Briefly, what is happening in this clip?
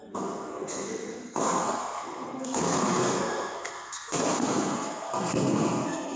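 Badminton rally.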